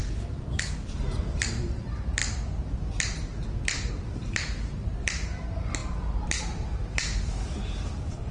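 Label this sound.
finger snapping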